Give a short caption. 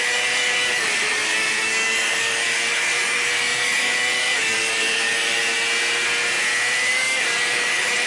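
Racing sportbike engine at high revs.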